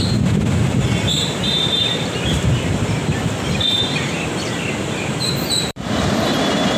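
Gusty wind rumbling on the microphone, with birds chirping in short high notes several times. About six seconds in the sound drops out for an instant, and a steadier rushing noise follows.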